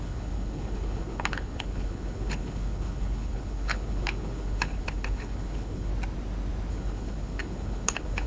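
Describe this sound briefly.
Small irregular metallic clicks and ticks as an open-end wrench works the brass antenna-cable connector nut on a remote controller's opened plastic casing, tightening it, over a low steady hum.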